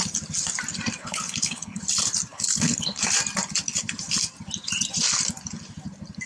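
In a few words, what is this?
monkey suckling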